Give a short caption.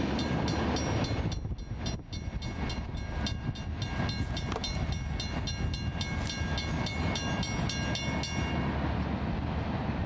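Freight train of tank cars rolling past, the wheels rumbling on the rails.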